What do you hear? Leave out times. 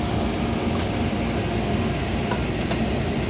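JCB 3DX backhoe loader's diesel engine running steadily as the backhoe arm digs in wet mud, with a few faint metallic clicks and knocks from the arm and bucket.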